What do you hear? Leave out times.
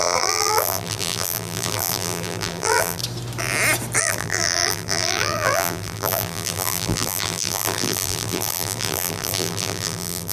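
French bulldog puppy whining and crying in high, wavering cries that sound like a human baby's, shut out behind a baby gate.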